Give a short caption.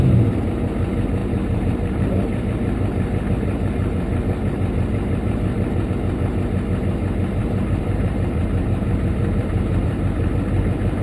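1993 Ford F-250's 7.3-litre IDI V8 diesel engine running at low speed as the truck crawls a dirt trail, heard close beside the front wheel.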